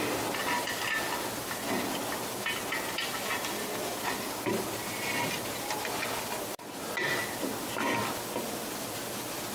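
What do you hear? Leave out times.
Light, irregular clicks and taps of a small bracket and its hardware being handled and fitted onto a window-carrier extrusion, with a few sharper knocks.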